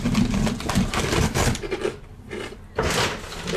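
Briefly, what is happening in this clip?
Crunchy snack chips being chewed close to the microphone: irregular crisp crunches and crackles, with a few louder crunches.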